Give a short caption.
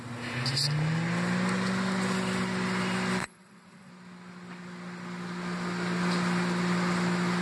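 Panasonic Genius Sensor 1200W microwave oven.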